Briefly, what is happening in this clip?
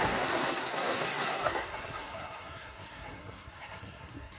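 An Amtrak train led by an ACS-64 electric locomotive passes through the station at speed.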